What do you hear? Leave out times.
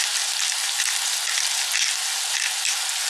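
Ground meat frying with a steady sizzle in a small cast-iron skillet, pushed around with a wooden spoon.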